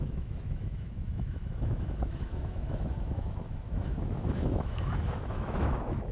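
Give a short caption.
Wind rushing and buffeting over the microphone of a paraglider in flight.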